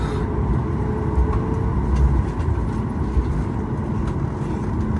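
Cabin noise of a Boeing 737 MAX 8 taxiing: a steady low rumble from its CFM LEAP-1B engines at idle and the wheels rolling over concrete, with a faint steady engine whine.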